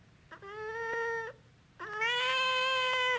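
Cat meowing twice: a shorter, quieter meow about half a second in, then a longer, louder one, each held at a nearly steady pitch.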